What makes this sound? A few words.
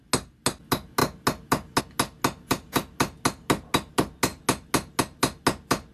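hammer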